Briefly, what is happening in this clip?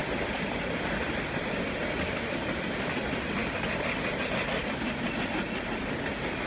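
Empty coal hopper cars rolling past on the rails: a steady, unbroken noise of steel wheels on track and car bodies rattling.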